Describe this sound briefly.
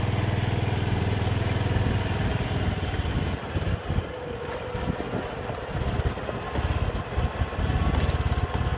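Motorcycle engine running at low speed while ridden along and down a bridge ramp. Its pitch holds steady.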